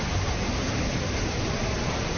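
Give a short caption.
Steady, even background hiss that does not change in level.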